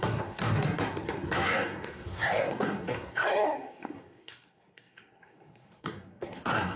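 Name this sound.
child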